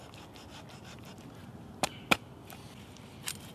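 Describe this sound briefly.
Meat cleaver chopping and cracking through a raw chicken's backbone against a wooden board, cutting the backbone out to spatchcock the bird.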